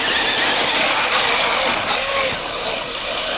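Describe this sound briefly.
Electric 1/8-scale RC buggies racing on dirt: the whine of their electric motors rising and falling in pitch over a hiss of tyres on loose dirt.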